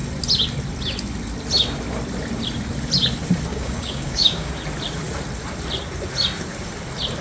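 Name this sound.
garden hose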